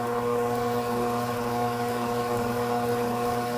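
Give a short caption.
Smeg 5-quart, 600-watt stand mixer's motor running at a steady hum, its dough hook kneading a heavy bread dough in the steel bowl.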